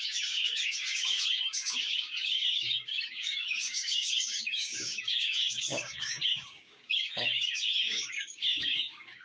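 Cockatiel chirping rapidly and almost without a break, with short pauses about six and a half and nine seconds in. Faint low knocks underneath.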